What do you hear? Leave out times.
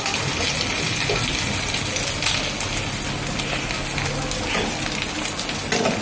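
An egg and aubergine mixture sizzling in oil in a pan, with a spatula scraping, pressing and turning it. The steady sizzle runs throughout.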